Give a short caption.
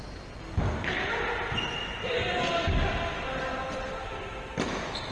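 Football being kicked and bouncing on a wooden sports-hall floor: a string of sharp thuds at uneven intervals, echoing in the large hall, with players' shouts between them.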